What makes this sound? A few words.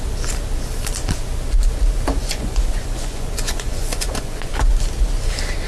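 trading cards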